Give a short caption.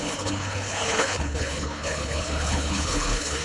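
Dirt bike engine revving hard, its pitch climbing and dropping several times as the rider accelerates and shifts.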